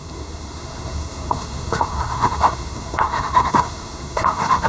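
Pencil scratching and ticking on a kydex holster shell, marking hole positions through a metal guide strip. It makes a run of short, faint scratches and ticks, with a couple of sharper ticks in the second half.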